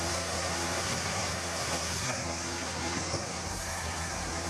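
Komatsu PC200 hydraulic excavator's diesel engine running steadily with a low drone as the arm works the bucket through brush and roots; a lower, uneven rumble joins in about three-quarters of the way through.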